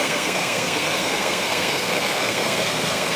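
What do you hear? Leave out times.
Water falling steadily over a small creek waterfall, an even, unbroken rushing hiss loud enough to compete with a voice.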